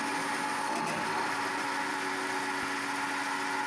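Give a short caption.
Fanuc Model D CNC vertical milling machine, its Fanuc AC spindle turning an end mill that cuts a pocket into a steel block, a steady machining whine and hum.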